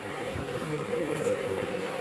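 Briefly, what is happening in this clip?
Hand-held immersion blender running steadily in a tall plastic jug, emulsifying egg, garlic, olive oil and lemon juice into alioli.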